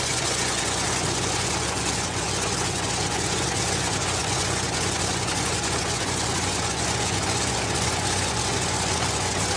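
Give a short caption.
One Rolls-Royce Merlin V-12 of a de Havilland Mosquito running at a steady idle while the aircraft's other engine is stopped.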